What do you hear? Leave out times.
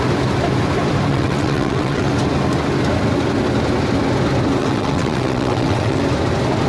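Combine harvester's diesel engine and harvesting machinery running steadily, heard from the operator's seat as it drives through standing wheat.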